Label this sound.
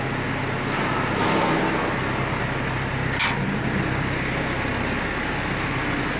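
machinery hum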